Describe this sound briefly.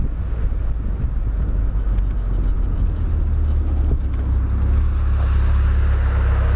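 A car engine and rushing wind heard from inside an open-top car while driving.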